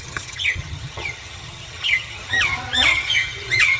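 Bird calls: a run of short chirps, each sliding downward in pitch, in the second half, with a single thump about a second in.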